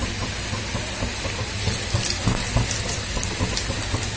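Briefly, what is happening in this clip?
Strips of maida khasta dough deep-frying in oil in a kadai on a low flame.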